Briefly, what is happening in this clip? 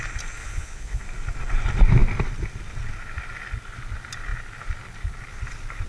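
Mountain bike rolling over a bumpy dirt singletrack, heard from a chest-mounted camera.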